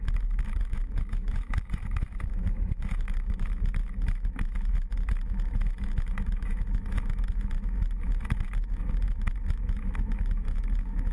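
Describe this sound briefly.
Steady, loud rumble of wind buffeting the microphone, mixed with the rattle and tyre noise of a mountain bike rolling over a dirt track.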